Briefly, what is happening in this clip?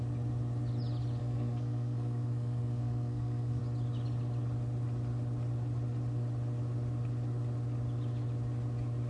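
Dolphin robotic pool cleaner's motor running with a steady, even hum.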